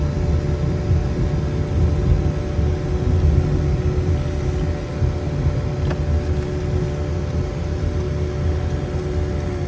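Car cabin noise while driving on a paved road: steady low engine and tyre rumble with a faint steady hum.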